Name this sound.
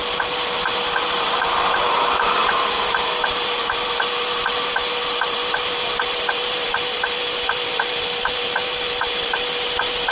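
turn signal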